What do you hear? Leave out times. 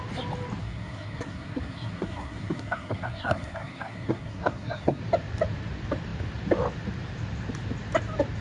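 Domestic chickens clucking while they feed.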